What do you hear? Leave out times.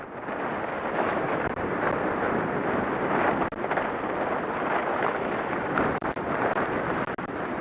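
Wind rushing over the microphone mixed with skis carving and scraping on groomed snow during a run, a steady rushing noise with small swells.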